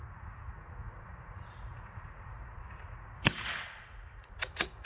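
A single shot from a .22 LR Ruger Precision Rimfire rifle about three and a half seconds in: one sharp crack with a short ringing tail. About a second later come three or four quick clicks, which are the bolt being worked to chamber the next round.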